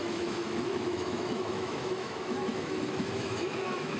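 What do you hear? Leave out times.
JR West 221 series electric train running past the platform, its wheels rumbling and clattering over the rail joints with a steady tone underneath.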